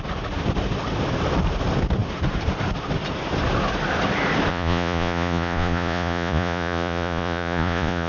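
Hurricane-force wind buffeting the camcorder microphone in gusty low rumbles, over the rush of wind-driven waves and spray on rough water. About three and a half seconds in, the hiss grows louder and steadier.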